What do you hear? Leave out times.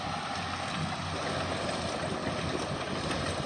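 Distant Kubota DC70 rice combine harvester's diesel engine running steadily, with wind buffeting the microphone.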